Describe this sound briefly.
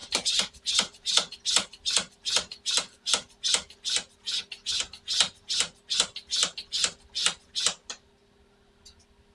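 Hand pump of a radiator pressure tester worked in quick strokes, each a short hiss of air, pressurising the cooling system of a small-block Chevy 350 to check it for leaks.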